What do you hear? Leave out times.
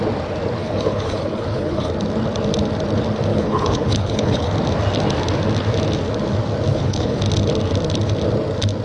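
Road bicycle climbing, heard on an action camera's microphone: a steady rumble of wind and tyre noise, with a few sharp clicks.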